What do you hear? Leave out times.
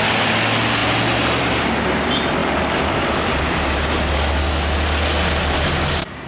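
Heavy diesel trucks, Hino 500s among them, driving past close by with a deep, steady engine drone and tyre noise, in several separate passes.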